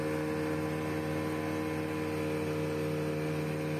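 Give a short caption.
A fishing boat's engine running steadily with the boat under way, over the rush of water and wind.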